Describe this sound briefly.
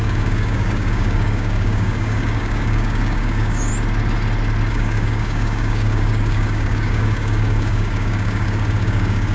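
A steady low engine hum that does not change, with a few faint short high chirps scattered through it.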